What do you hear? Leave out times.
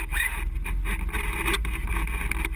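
ATV engine running steadily while riding over a rough trail, heard from a camera mounted on the machine: a constant low rumble with frequent small knocks and rattles from the bumps.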